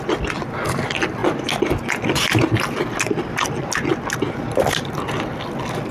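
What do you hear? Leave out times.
Close-miked chewing and crunching of deep-fried mirchi pakoda, green chillies fried in gram-flour batter, heard as irregular crisp clicks throughout.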